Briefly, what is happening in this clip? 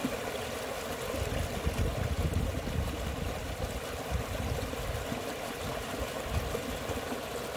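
Small muddy stream rushing and splashing steadily down a shallow earth channel.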